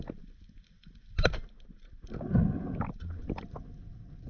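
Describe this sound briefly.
Water sloshing and gurgling in uneven surges, heard muffled through an underwater camera housing.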